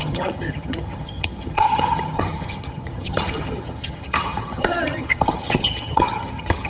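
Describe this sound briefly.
Pickleball paddles hitting a hard plastic ball: a run of sharp pops, each with a short ring, coming at irregular intervals. Some are loud and close, others fainter from neighbouring courts.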